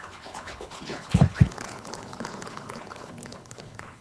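Handling noise on a live handheld microphone: rustling throughout, with two dull thumps about one and a half seconds in, the loudest sounds here.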